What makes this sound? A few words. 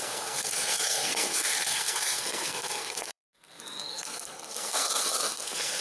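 ambient noise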